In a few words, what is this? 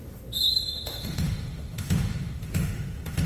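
volleyball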